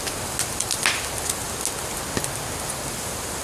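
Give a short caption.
Campfire of split logs burning and crackling, with sharp irregular pops and snaps over a faint hiss.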